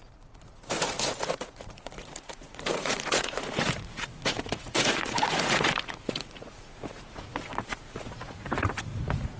Soundscapes > Nature
Footsteps recorded on pebbles at Ushant, recorded with a Zoom H4N Pro